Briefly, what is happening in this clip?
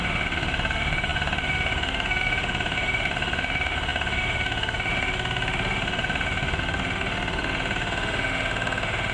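Heavy-haul rig's diesel engine running steadily with a rattly knock, a steady high whine over it, as the multi-axle modular trailer is moved.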